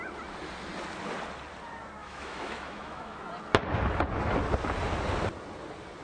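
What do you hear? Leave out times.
Sea waves washing against a jetty, with wind on the microphone.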